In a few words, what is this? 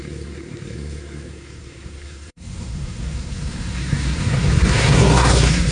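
road traffic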